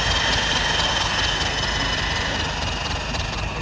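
Turbocharger spinning as it blows air into a wood fire: a steady rushing noise with a thin high whine that slowly falls in pitch.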